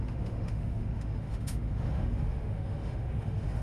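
Semi truck driving, heard from inside the cab: a steady low rumble of engine and road noise.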